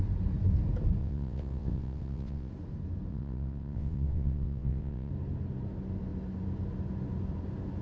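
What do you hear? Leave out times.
Car cabin noise while driving on a wet road: a steady low hum from the engine and tyres.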